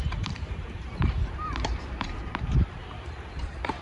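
A tennis ball bouncing on a hard court as a player gets ready to serve: a series of sharp pops at uneven intervals, over a low, uneven rumble.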